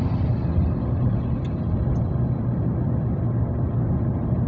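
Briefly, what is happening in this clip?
Steady low rumble of road and engine noise from a moving vehicle.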